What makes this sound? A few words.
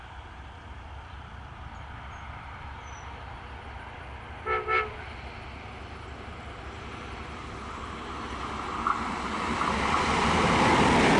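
train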